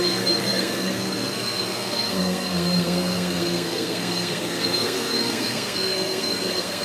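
Eureka NEU180B Power Speed bagless upright vacuum cleaner running steadily as it is pushed over carpet. Its motor and airflow make an even rush with a constant high-pitched whine on top.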